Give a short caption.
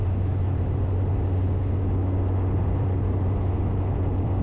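Motorcycle under way at a steady speed: a constant low engine hum under a steady rushing noise, with no change in pitch.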